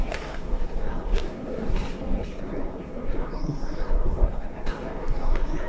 Perugia, Italia - under the Sciri tower
ambience of the street, workers, students walking and talking, birds
[XY: smk-h8k -> fr2le]
Perugia, Italy, 21 May 2014